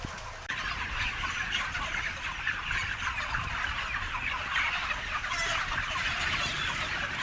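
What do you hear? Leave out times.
A large flock of broiler chickens, about five weeks old, clucking and chattering together in a broiler house: a dense, steady mass of overlapping calls.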